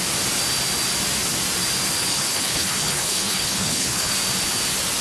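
Steady hiss of cockpit noise in a Beechcraft Baron in flight, with a faint low engine hum and a thin, steady high whine.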